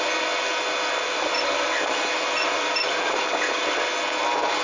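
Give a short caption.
Pencil scratching on drawing paper in short, irregular shading strokes, over a steady background hum.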